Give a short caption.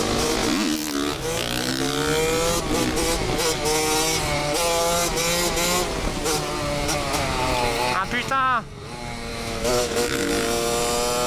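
KTM 65 SX two-stroke dirt bike engine under the rider, revving hard through the gears: its pitch climbs in long pulls and drops back at each shift.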